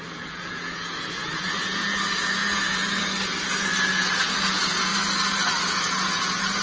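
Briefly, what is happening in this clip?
Small electric motor and gears of a homemade radio-controlled model tractor whirring as it drives and pulls a model square baler.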